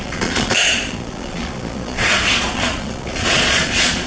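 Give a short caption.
A kitchen knife clinking against a plate as an onion is cut on it.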